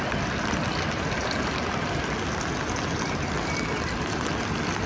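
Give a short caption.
Steady rain falling.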